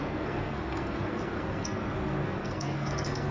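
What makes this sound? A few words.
clicks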